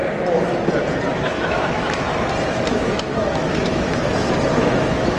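Steady hubbub of many voices in a gym hall, with roller skates rolling and clacking on the floor between jams.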